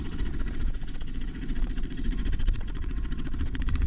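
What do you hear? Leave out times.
Two-wheel walking tractor's single-cylinder diesel engine running steadily as it pulls a trailer loaded with rice sacks, a fast even chugging.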